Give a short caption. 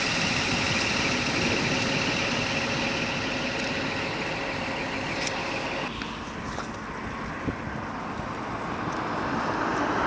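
Tour bus cabin noise.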